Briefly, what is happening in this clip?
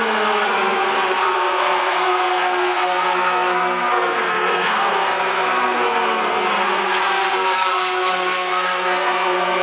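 A pack of racing pickup trucks at full throttle on the track.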